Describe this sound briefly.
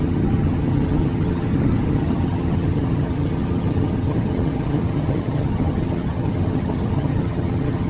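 GO Transit bus cruising at highway speed, heard from inside the cabin: a steady drone of engine, drivetrain and tyres on the road.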